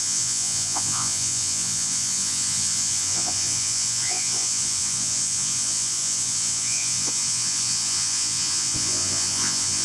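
Steak slices with mushroom and onion sizzling in a steel frying pan: a steady high hiss, with a few faint ticks and pops.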